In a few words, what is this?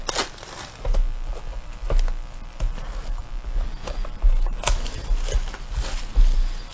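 shrink-wrap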